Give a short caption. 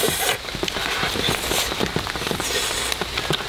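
Dense, continuous crackling and popping of open-fire cooking.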